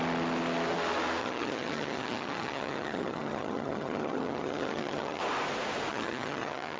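Paramotor engine running steadily over a rush of wind. About three seconds in it is throttled back, leaving mostly wind rush. It opens up again with a rising note near the end.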